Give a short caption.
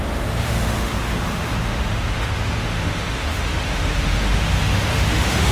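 Wet city street ambience.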